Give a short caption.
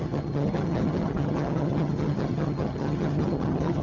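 Steam exhaust beats ("stack talk") from Sierra Railway #3, a 4-6-0 ten-wheeler steam locomotive working up a grade as it regains speed.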